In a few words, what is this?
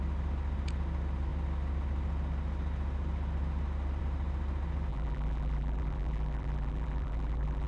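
truck engine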